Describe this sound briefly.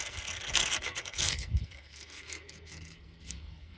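Rubbing and scraping noises in uneven bursts.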